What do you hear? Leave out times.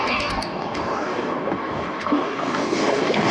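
Water lapping and splashing beside a drift boat as a small trout is reeled in on a spinning reel.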